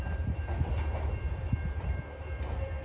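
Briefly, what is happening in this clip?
TasRail freight train wagons rolling past on a curve: a steady low rumble with clicks of the wheels.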